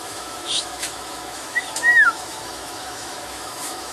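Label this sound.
whistle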